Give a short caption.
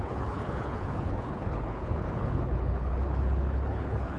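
Steady airport apron noise.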